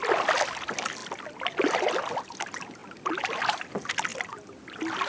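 Oars of an inflatable rubber boat dipping and pulling through lake water: repeated splashing, swishing strokes, roughly one every second or so.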